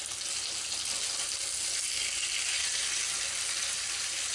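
Thin marinated pork loin medallions sizzling in hot oil in a frying pan as they are turned over; the sizzling swells about two seconds in.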